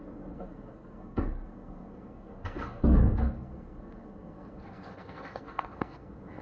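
A door shutting with a heavy thump about two and a half seconds in, after a softer knock; light clicks and rustling follow.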